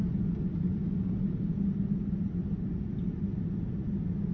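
Cabin noise of a Boeing 787-9 airliner in flight, heard from a window seat: a steady low rumble of engines and airflow with a hum running through it.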